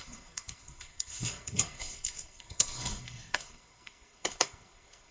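Typing on a computer keyboard: a run of irregular, quick keystroke clicks.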